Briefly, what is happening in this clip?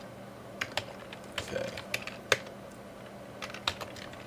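Computer keyboard keystrokes: a handful of separate taps with pauses between them, over a faint steady hum.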